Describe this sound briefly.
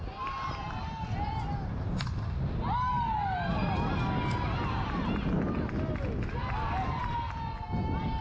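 Girls' voices calling and chanting across a softball field, high-pitched and often held, over a steady low rumble.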